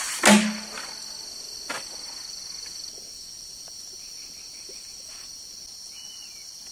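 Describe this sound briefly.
A steady high-pitched insect drone runs throughout.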